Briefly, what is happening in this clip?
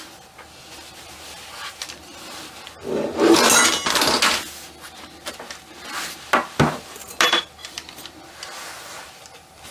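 Handling noises as a foam work mat and a ball-jointed doll in fabric clothes are moved about.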